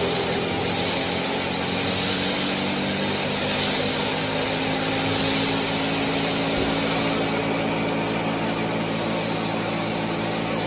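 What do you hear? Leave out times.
Small motor of a DIY mini tractor and thresher machine running steadily, its whine held at one pitch.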